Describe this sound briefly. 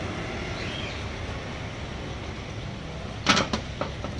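Steady roadside traffic hum.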